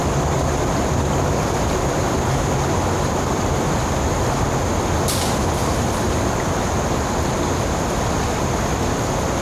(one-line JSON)
{"title": "Palisades W Trail, Atlanta, GA, USA - Calm River", "date": "2020-10-01 16:42:00", "description": "A calm section of the Chattahoochee river. Water and insects are audible throughout the recording. There's a constant hum of traffic in the background due to close proximity to the highway.\nRecorded with the unidirectional microphones of the Tascam Dr-100miii. Minor EQ was done in post to reduce rumble.", "latitude": "33.88", "longitude": "-84.44", "altitude": "237", "timezone": "America/New_York"}